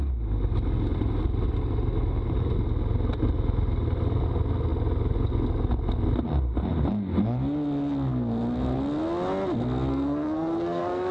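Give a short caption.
Pit bike's single-cylinder engine, ridden hard.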